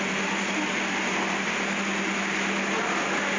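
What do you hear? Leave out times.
Passenger train carriage noise in the gangway between cars.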